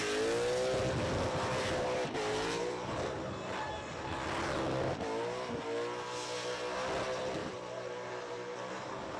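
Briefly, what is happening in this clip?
Supercharged, fuel-injected big-block Chevrolet V8 in an HT Holden doing a burnout, revving hard at high rpm with its pitch rising and falling again and again as the tyres spin in smoke.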